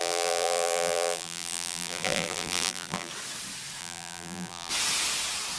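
A whistle chord of several steady tones sounds for about two seconds over a constant hiss. A few knocks come around two seconds in, and the hiss grows louder near the end.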